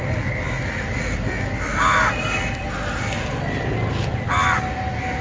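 A crow cawing twice, about two and a half seconds apart, over a faint steady low rumble.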